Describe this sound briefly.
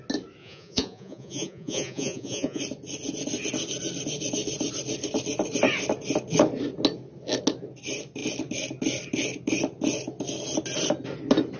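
Hand wire brush scrubbing rust off a pair of needle-nose pliers: scraping back-and-forth strokes of wire bristles on metal.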